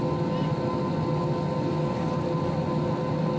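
Airbus A320's CFM56 jet engines running at taxi power, heard inside the passenger cabin: a steady hum with several held whining tones.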